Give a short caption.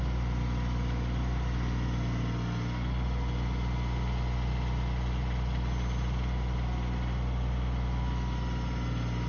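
Compact tractor engine running steadily while it carries a log on its front loader.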